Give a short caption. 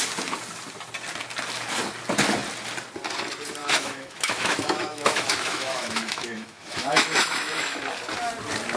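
Plastic bags, paper and cardboard rustling and crackling as hoarded trash is handled and sorted by hand, with many short crackles and knocks.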